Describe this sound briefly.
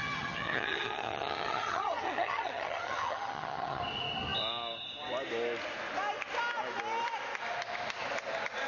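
Basketball bouncing on a hardwood gym floor amid the overlapping, echoing voices of players and spectators in a large gym.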